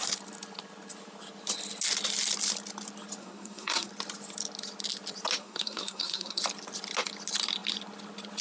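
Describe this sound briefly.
A leather holster and a pistol being handled on a granite slab: scattered clicks, taps and knocks.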